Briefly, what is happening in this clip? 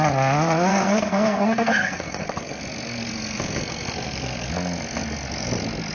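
Turbocharged Peugeot 106 GTI's four-cylinder engine, fitted with anti-lag, revving hard as the car pulls away.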